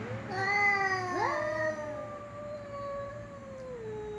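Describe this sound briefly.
Cat yowling in three long, drawn-out calls, each sliding slowly down in pitch, the low caterwaul of two cats facing off.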